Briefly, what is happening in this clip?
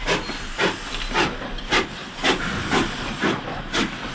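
S.N.C.F. 'Pacific' No. 231 K 45, a four-cylinder compound steam locomotive, starting a passenger train.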